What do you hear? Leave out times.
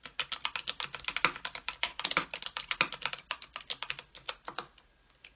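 Typing on a KBDfans Tofu 65% aluminum mechanical keyboard with lubed Everglide Oreo tactile switches, an aluminum plate and GMK keycaps.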